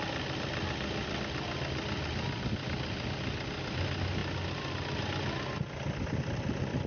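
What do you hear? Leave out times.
Toyota Innova's D-4D four-cylinder common-rail diesel idling steadily, run up to check a newly fitted 6PK accessory belt.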